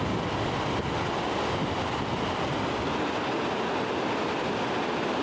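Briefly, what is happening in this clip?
Whitewater rapid rushing over and around boulders, heard close up as a steady, unbroken rush.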